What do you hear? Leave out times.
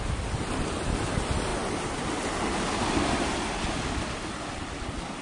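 Sea surf breaking and washing in at the water's edge.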